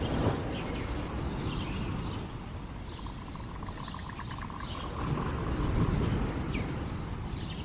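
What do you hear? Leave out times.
Island nature ambience.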